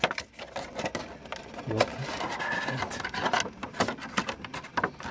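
Cardboard box being opened by hand and its contents slid out: papery rustling and scraping with many small crackles and clicks.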